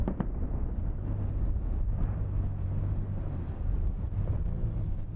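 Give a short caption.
Distant aerial fireworks display: shell bursts merging into a continuous low rumble.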